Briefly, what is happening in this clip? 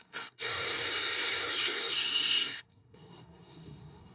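Power drill driving screws through round metal plates into a flat roof.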